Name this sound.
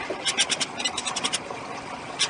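paintbrush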